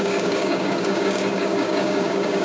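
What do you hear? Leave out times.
Metal lathe running steadily under power, its change-gear train driving the leadscrew for single-point thread cutting. It makes an even mechanical hum with several fixed tones.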